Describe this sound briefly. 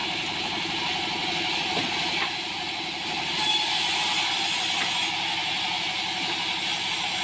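Sawmill band saw running steadily while timber slabs are ripped lengthwise through its blade; the hiss of the cut swells and fades over several passes.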